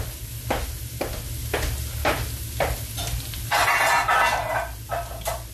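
Salmon patties frying in hot oil in a stainless steel skillet, sizzling with sharp pops about twice a second. About four seconds in, a louder rattling burst lasts under a second.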